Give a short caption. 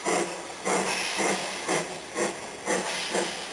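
Steam locomotive pulling away with its train.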